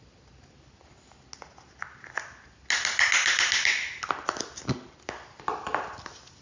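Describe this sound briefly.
Small gold plastic containers handled and opened by hand.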